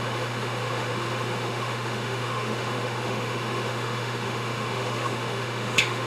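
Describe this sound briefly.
A steady low machine hum from a running shop motor, with a few short metal clicks and taps as a dial bore gauge is worked into the two-stroke motorcycle cylinder to measure the freshly honed bore.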